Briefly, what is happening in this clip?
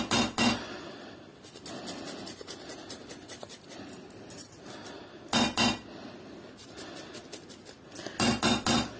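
Kitchen utensil knocking rapidly against cookware while food is prepared, in three bursts.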